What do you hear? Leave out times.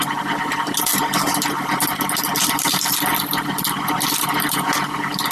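Small plastic clicks and knocks as the body shell of a toy RC car is worked loose and lifted off its chassis after the screws come out, over a steady hum.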